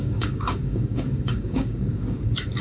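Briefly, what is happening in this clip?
Someone chewing crunchy snack chips: faint, irregular crunches over a low steady room hum.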